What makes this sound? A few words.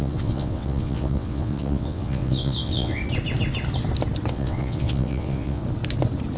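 birds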